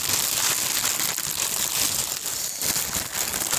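Frozen waffle packaging crinkling and rustling in irregular bursts as hands work the waffles out of it.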